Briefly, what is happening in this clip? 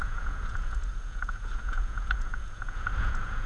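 Mountain bike rolling fast down a rocky dirt singletrack, heard from a helmet-mounted camera: deep wind buffeting on the microphone, tyre and frame rumble with frequent small rattles and clicks over stones, and a steady high buzz.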